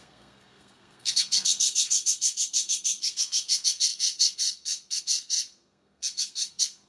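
Small caged parrot giving a fast run of shrill, evenly repeated chirps, about nine a second, for some four and a half seconds, then a short burst of a few more after a brief pause.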